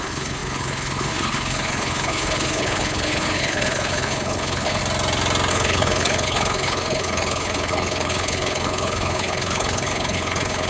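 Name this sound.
generator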